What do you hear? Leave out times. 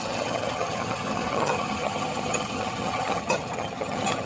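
A machine's motor running steadily with a hum.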